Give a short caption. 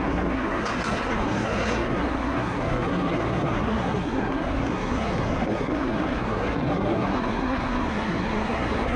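Liebherr 924 crawler excavator's diesel engine running steadily, with a truck engine alongside.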